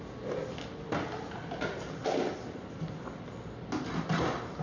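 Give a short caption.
A baby's hands patting and slapping a plastic high chair tray, a handful of irregular knocks.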